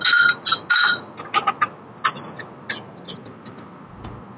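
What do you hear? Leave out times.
Steel collet block and milling-machine vise parts clinking and knocking together as they are handled.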